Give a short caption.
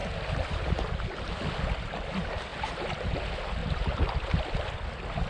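Wind buffeting the microphone in uneven gusts, a low rumble over a steady hiss, with a few faint clicks.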